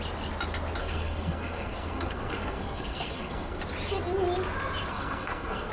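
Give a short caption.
Small birds chirping: short, high calls scattered through, over a steady low hum.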